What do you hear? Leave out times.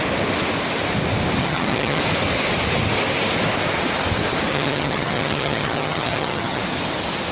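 Mountain stream rushing steadily over boulders and rocks.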